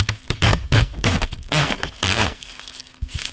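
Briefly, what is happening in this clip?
Protective plastic film being peeled off a sheet of clear acrylic: rapid, irregular sharp crackling and snapping as the film pulls away and crumples, a little jarring.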